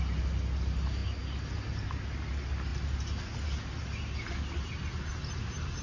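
Wind buffeting the microphone outdoors: an uneven low rumble, with a few faint ticks.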